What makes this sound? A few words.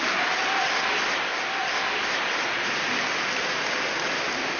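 applause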